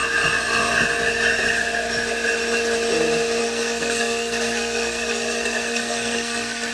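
Countertop blender motor running steadily, puréeing a liquid mix of vegetable stock with pear, radish, onion and apple for a water-kimchi broth. It spins down with a falling pitch near the end.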